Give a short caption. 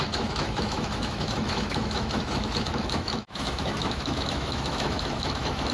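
Steady rain falling, a dense patter of rapid fine ticks from the drops.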